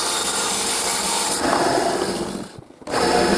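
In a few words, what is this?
band saw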